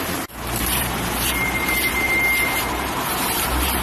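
A deshedding brush swishing through a pug's short coat in several quick strokes, over a faint outdoor hiss, with a brief steady high-pitched tone in the middle.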